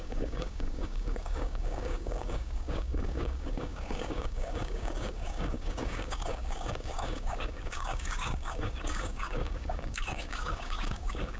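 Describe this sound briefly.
Close-miked mouth sounds of soft shaved 'cotton' ice being bitten and chewed: a dense, irregular run of soft crunches.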